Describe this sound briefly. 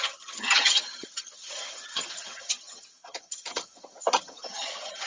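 Clunks, clicks and rustling as someone moves about inside a John Deere 6155R tractor cab.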